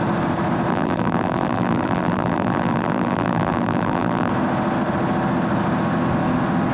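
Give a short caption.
Heavy diesel engine of a Volvo L150H wheel loader running steadily under load.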